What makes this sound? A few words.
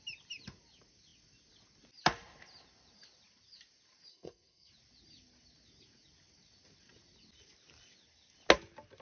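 chopping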